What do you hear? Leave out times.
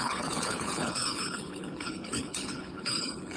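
Christmas ornaments handled on a tabletop.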